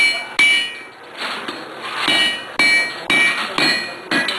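Hand hammer striking red-hot iron on an anvil, each blow leaving a clear metallic ring. Two blows, a pause of over a second, then five more at about two a second, the last one lighter.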